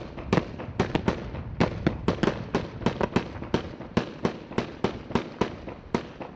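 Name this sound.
fireworks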